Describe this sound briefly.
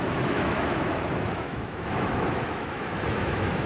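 Continuous rushing roar of a lava fountain jetting from an erupting volcanic vent.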